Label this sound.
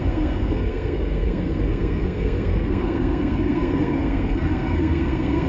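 airplane cabin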